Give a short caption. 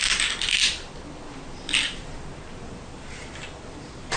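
Fast typing on a custom mechanical keyboard with lubed SP Star Meteor White switches, an aluminium plate and DCS keycaps.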